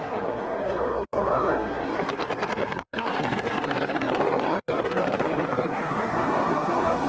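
Wind rushing over the microphone of a camera carried under a parachute canopy: a steady rushing noise that flutters rapidly about one and a half to two and a half seconds in, broken by a few brief silent dropouts.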